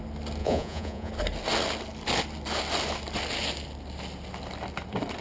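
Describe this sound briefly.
Cardboard shipping box being opened by hand: tape slit and cardboard flaps pulled back with a few sharp knocks.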